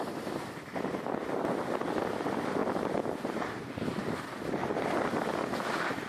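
Wind rushing over the microphone of a camera carried downhill by a skier, mixed with the hiss of skis sliding on packed snow; the noise rises and falls every second or two.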